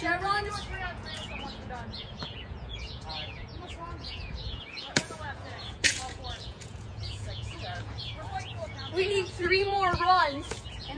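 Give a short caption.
Children's voices calling out across a yard, in two stretches.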